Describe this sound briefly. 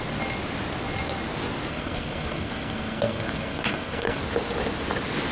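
A glass jar being handled and lowered over an arrangement of artificial plants onto a wooden base.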